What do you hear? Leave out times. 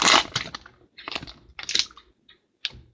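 Stiff trading cards being flipped and slid against one another in the hands.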